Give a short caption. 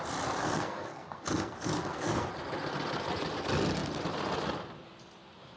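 A cordless DeWalt impact driver fitted with a metal shear attachment runs in long stretches as it cuts corrugated steel roofing tin, stopping briefly a few times.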